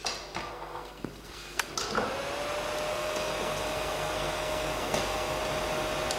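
Handheld hairdryer handled with a few knocks, then switched on about two seconds in: its motor whine rises quickly and holds steady over a rush of air, stopping just before the end.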